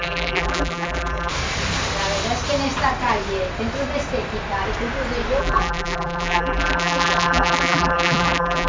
Sound effects > Human sounds and actions
MALLORCA BARRIO 07
Recorded around a mixed-use neighbourhood of Palma in the early evening. 4 lanes of traffic including busses driving by, the banging of flower market being dismantled can be heard sometimes. People talking etc. Recorded with a Zoom H6, compressed slightly
mallorca, background, foley, town